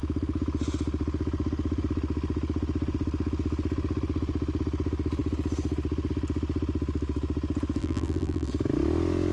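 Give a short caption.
Sport quad's engine running steadily at low throttle.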